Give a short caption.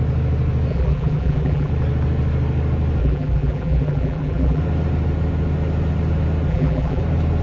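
Interior sound of a Volvo B9R coach at cruising speed: its rear-mounted six-cylinder diesel engine running steadily under load, with road and tyre noise.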